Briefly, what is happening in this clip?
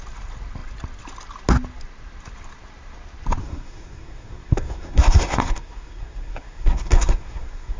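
Irregular splashes, drips and knocks as water pours from a dip net of trout into a plastic bucket beside a stocking truck's tank.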